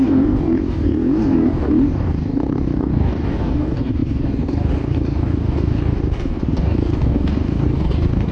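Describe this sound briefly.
KTM EXC-F 350 four-stroke single-cylinder enduro motorcycle being ridden on a dirt track, its engine running continuously with revs rising and falling.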